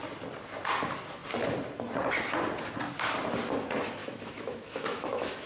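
Scissors cutting through a moulded paper-pulp egg box: irregular sharp snips mixed with the rustle and scrape of the cardboard being handled.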